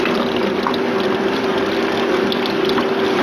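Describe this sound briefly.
Sodium hypochlorite poured in a thin stream from a glass beaker into a plastic bucket of effluent sample, over a steady low hum, with scattered light clicks.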